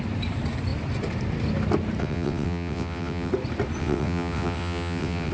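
Steady low rumble of road traffic and vehicle engines, with scattered small clicks and knocks.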